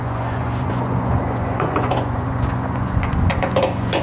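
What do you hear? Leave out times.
Rolling tarp (conestoga) curtain system being pushed back along a step deck trailer's side rails: metal bows and rollers clanking and rattling in the track over a steady low hum.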